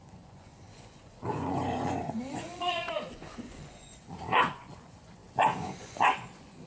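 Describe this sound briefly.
Puppies yelping and whining as they play, in several short bursts of sharp yips and high, arching cries.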